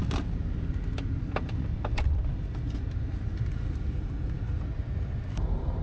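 Chevrolet Silverado pickup running, a steady low rumble heard inside the cab, with a scatter of sharp clicks and knocks as the camera is handled and set in place.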